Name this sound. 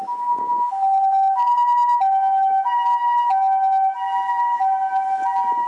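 ambulance siren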